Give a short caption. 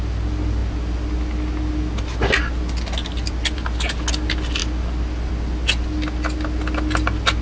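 Scattered light clicks and taps of small plastic and metal parts being handled on an RC crawler's transmission and motor while the gear mesh is checked. A few sharper knocks stand out.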